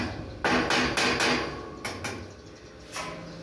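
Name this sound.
hammer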